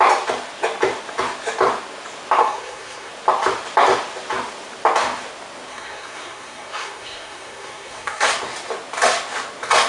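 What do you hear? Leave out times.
Kitchen knife chopping vegetables on a wooden cutting board: quick runs of sharp knocks, several strokes at a time, with short pauses between the runs.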